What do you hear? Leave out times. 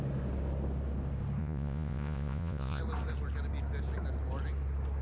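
Fishing boat's engines running steadily underway, a constant low drone with the wash of the wake over it.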